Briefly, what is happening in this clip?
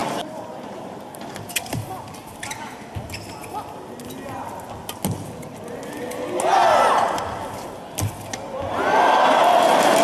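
Badminton rally: sharp racket strikes on a shuttlecock at irregular intervals, heard in a large hall.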